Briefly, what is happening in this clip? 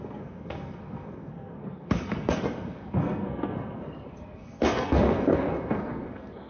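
A Sony Fireworks '21st Century' 24-shot cake firing aerial shells: about a dozen sharp bursts, some in quick pairs, each one trailing off.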